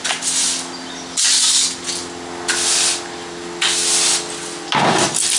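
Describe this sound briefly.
Push broom sweeping a concrete garage floor.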